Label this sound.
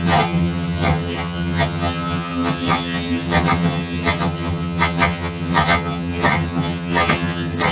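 wrench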